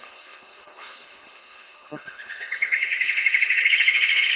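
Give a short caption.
Plumbeous antbirds, a female and a male, duetting.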